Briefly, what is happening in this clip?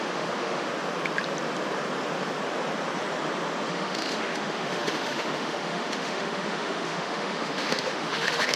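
Mountain stream rushing over rocks, a steady rush.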